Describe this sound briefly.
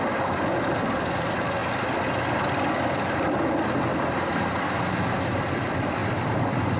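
Jenz HEM 561 Z drum wood chipper driven by a tractor, running and chipping wood with a loud, dense, steady noise over the low hum of the engine.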